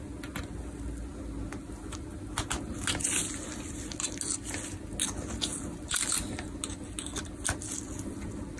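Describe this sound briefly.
Sparse small clicks and short scrapes of a hand tool working against a steel retaining ring inside a rotary hammer's barrel, lifting the ring. The clicks are sharp and isolated, with quiet stretches between.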